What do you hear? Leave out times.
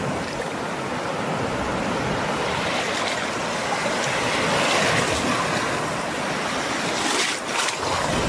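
Ocean surf washing on a beach, a steady rush that swells and eases.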